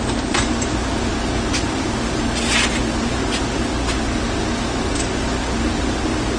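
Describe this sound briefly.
Steady background hum, with a few light clicks and taps from small fan parts and wires being handled on a bench.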